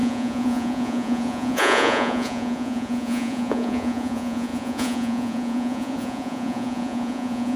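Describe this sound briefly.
Steady electrical hum in a workshop.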